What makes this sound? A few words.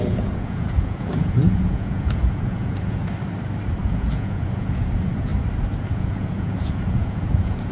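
room noise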